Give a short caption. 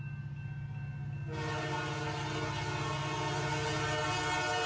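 Canadian Pacific Christmas train's diesel locomotive sounding its multi-note air horn at a grade crossing.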